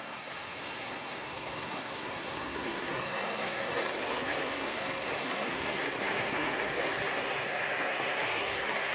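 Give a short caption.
Heavy diesel trucks passing close by in loud road traffic.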